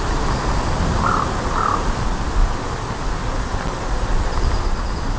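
Two short harsh calls from a fledged eaglet, about half a second apart and about a second in. They sit over steady wind buffeting the microphone, which is the loudest sound.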